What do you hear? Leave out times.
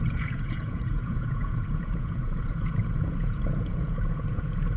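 Flowing water heard through an underwater camera.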